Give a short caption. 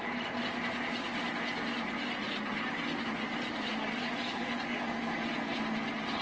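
Crab fishing boat's machinery running: a steady mechanical drone with a constant low hum.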